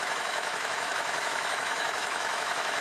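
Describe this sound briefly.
Small horizontal single-cylinder diesel engine driving a drum concrete mixer, running steadily at an even speed.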